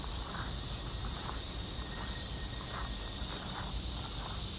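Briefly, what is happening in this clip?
A steady, high-pitched chorus of insects from the trees.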